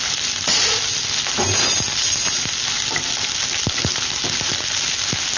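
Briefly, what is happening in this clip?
Cooked rice tipped into a hot kadai of oil-fried mustard, dals and curry leaves and stirred in with a steel slotted spoon.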